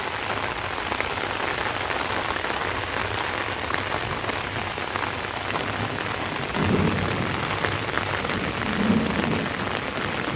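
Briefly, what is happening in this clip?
Steady rain falling on trees, grass, a dirt path and puddles, an even hiss.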